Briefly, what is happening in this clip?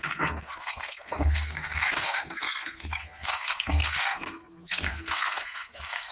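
Thin plastic wrapping sheet crinkling and rustling faintly as hands roll a filled pita bread up in it, with a few soft low bumps from the handling.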